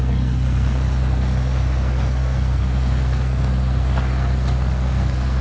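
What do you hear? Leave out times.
Engine of a portable air compressor running steadily under load, with the hiss and splash of compressed air blowing water and mud up out of a borewell.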